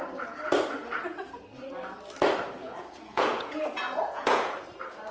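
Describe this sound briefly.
Cleaver chopping through roast pork.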